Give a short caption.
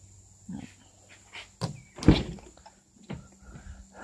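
A man coughing several times in short bouts, mixed with knocks and rustles of a phone being handled at a car's open door.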